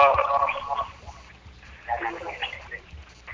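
Speech only: a voice finishing a Tagalog greeting ("...sa inyo"), then a few faint words and a low quiet stretch.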